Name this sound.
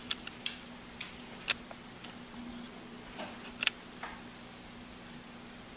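dog claws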